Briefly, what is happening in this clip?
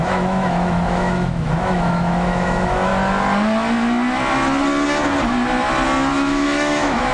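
Citroën Saxo 1.6 hill-climb race car's four-cylinder engine heard from inside the cabin.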